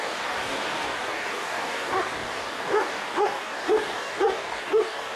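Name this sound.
dog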